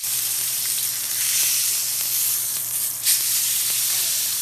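Beef pot roast searing in a hot stainless steel skillet, sizzling steadily. A sharp knock comes about three seconds in as the meat is turned over, and a smaller click near the end.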